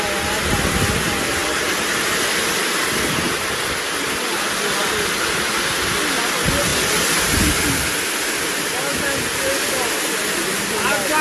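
Heavy rain pouring down, a dense steady hiss of water falling on the ground.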